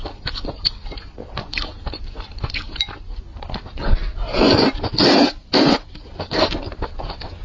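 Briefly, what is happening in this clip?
Close-miked mukbang eating sounds.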